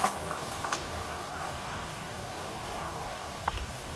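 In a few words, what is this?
outdoor ambience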